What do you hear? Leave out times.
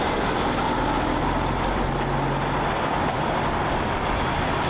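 Heavy diesel trucks, Kenworths among them, passing close by one after another with cars in between, their engines running loud and steady.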